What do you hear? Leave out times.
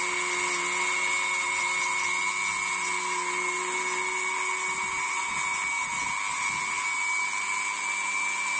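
Small electric spice grinder running steadily at full speed, grinding whole dried coriander seeds, with a steady high motor whine.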